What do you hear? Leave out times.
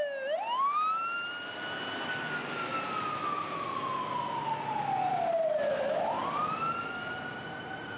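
A 2015 Pierce Arrow XT tiller ladder truck's diesel engine running as the truck pulls out.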